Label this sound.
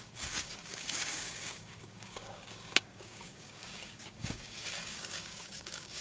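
paper rustling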